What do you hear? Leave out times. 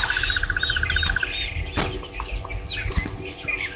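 Several birds chirping and calling together in a natural bushveld chorus.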